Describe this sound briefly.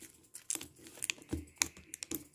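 Origami paper being folded and creased by hand: irregular soft crinkling and short, sharp paper clicks as the folds are pressed and tucked.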